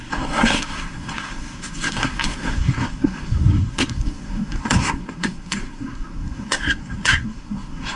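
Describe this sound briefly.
A metal spoon clinking and scraping against a pan and dishes while food is served, in scattered sharp clicks.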